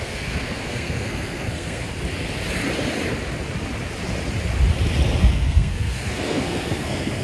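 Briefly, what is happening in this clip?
Wind buffeting the microphone in several low gusts over a steady rushing hiss, with one short low bump late on.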